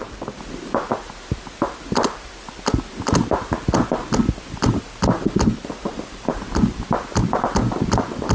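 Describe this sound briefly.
Paintball markers firing: about two dozen sharp pops at irregular intervals, some in quick runs of two or three, with duller thuds among them.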